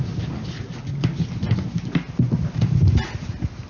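Papers being handled and turned, with scattered light knocks and taps of objects on a table, a few heavier thumps in the second half.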